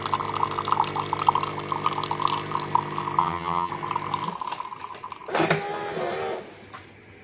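Fully automatic coffee machine's pump humming steadily while coffee dribbles from the spout into the cup. The flow and hum stop about four and a half seconds in, and a short wavering tone follows a second later.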